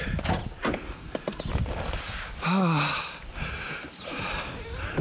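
Sharp clicks and knocks of something being handled, a man's short grunt-like vocal sound about halfway through, and a heavy thump near the end.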